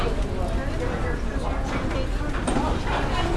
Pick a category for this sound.
Soundscapes > Urban